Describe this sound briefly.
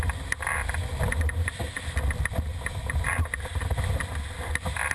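Wind buffeting the microphone with a heavy low rumble, over water rushing and splashing against the hull of a Cherub dinghy sailing fast downwind.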